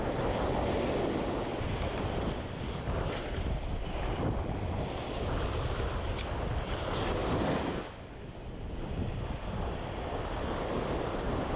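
Small ocean surf breaking and washing up the sand, with wind buffeting the microphone.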